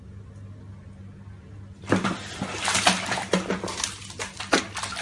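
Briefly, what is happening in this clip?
Bathwater splashing and sloshing as a kitten scrambles in a bathtub.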